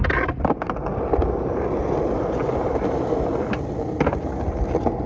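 Skateboard wheels rolling on concrete with a steady rumble, after a few clacks near the start as the board is dropped and stepped on. About three and a half seconds in come a sharp pop and clack as the rider ollies up onto a low metal rail.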